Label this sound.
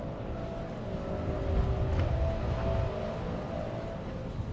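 wind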